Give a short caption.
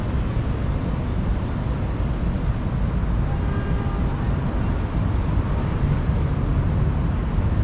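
Steady outdoor rush of wind and road traffic, heaviest in the low end, with no distinct events standing out.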